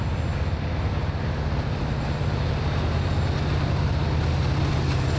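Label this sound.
freight train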